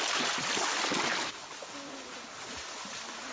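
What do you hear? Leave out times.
Feet splashing as they wade through a shallow stream.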